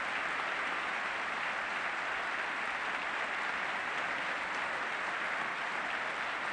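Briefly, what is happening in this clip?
A large audience applauding steadily for about half a minute, with a few voices calling out now and then.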